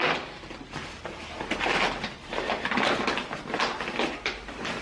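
Soft plastic water bag and nylon fabric rustling as they are handled and stuffed into a backpack, a string of uneven scrunches and rustles.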